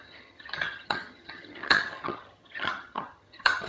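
Whippet puppy chewing treats taken from the hand, a run of short, sharp crunches at uneven intervals.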